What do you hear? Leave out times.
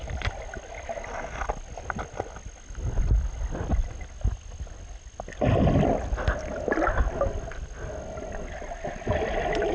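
Muffled underwater sound heard through a GoPro's waterproof housing: water sloshing and gurgling, with irregular knocks and thumps.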